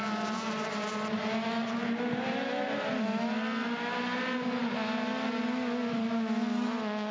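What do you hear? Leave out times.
Racing saloon cars' engines revving hard, their pitch repeatedly climbing and falling as they accelerate, shift and brake through a chicane.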